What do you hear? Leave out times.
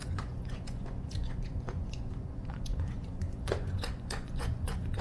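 Close-miked eating: chewing and crunching mouthfuls of food, with chopsticks clicking against the bowl and dishes, over a steady low hum.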